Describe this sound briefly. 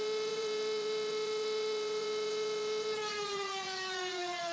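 German electric civil-defence sirens sounding the all-clear: a loud, steady, unwavering siren tone.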